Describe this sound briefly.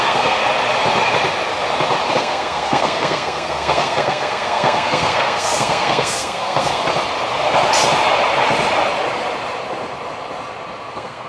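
Container wagons of a JR Freight train rolling past, their wheels clattering steadily over the rails.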